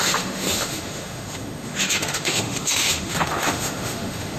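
Paper pages of a softcover textbook being turned by hand: a handful of short rustles and flicks, spread through.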